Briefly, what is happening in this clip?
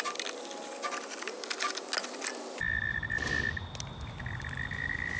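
Socket wrench ratcheting in quick, irregular clicks while undoing a bolt on a lawn mower's plastic engine cover.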